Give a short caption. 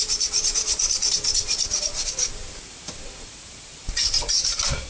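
Rapid back-and-forth scrubbing on a laptop motherboard, cleaning liquid-damage corrosion from around the screen connector.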